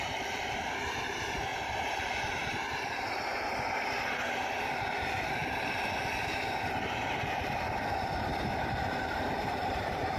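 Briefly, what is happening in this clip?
T-150K tractor's YaMZ-236 V6 diesel running steadily under load while pulling a field cultivator, growing steadily louder as the tractor approaches.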